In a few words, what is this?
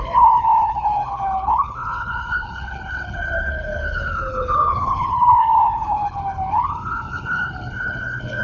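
siren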